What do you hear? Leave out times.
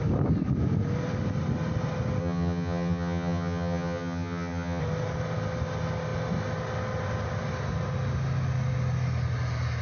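Diesel engine of a loaded Hino 500 truck running under strain on a steep uphill, not strong enough to make the climb, with other cars passing close by.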